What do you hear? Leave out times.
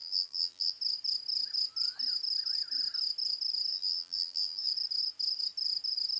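Night insects, crickets or katydids, chirping in a loud, steady chorus of fast pulses.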